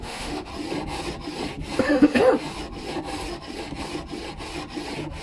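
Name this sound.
hand plane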